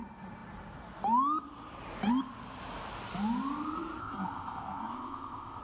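Fire truck siren blipped in six short rising whoops. The later ones are longer and sag slowly back down in pitch, over steady city traffic noise.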